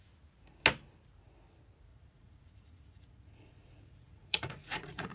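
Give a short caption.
Small hard makeup items handled on a desk.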